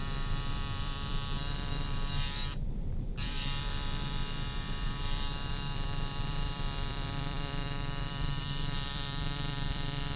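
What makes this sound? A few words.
tattoo machine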